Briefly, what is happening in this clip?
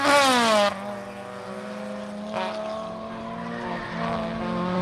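Rear-wheel-drive Suzuki Swift drift car sliding with its engine revving up and down and its tyres squealing through the drift.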